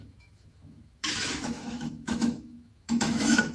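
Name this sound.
spatula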